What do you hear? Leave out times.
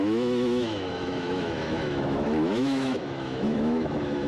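2016 KTM 250 XC's two-stroke single-cylinder engine under hard riding, its note repeatedly rising and dropping back, about four surges, as the rider gets on and off the throttle.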